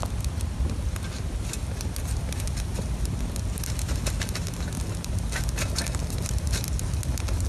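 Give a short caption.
Small wood fire of dry twigs crackling in a Firebox folding stove, with scattered sharp pops.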